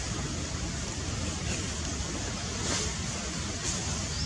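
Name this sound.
ambience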